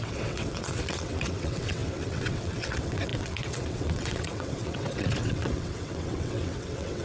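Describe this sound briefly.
Light clicks, taps and crinkles as hands handle a plastic cooked-rice tray and break up the rice in a glass container.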